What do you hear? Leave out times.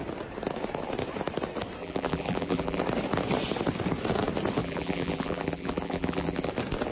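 Dense barrage of fireworks: a continuous rapid crackle of many rapid bangs and pops from several rockets and firecrackers going off at once, with no break.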